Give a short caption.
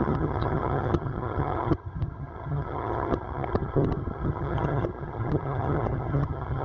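River current heard underwater over a cobble bed: a steady, muffled rushing rumble with many small clicks and knocks scattered through it.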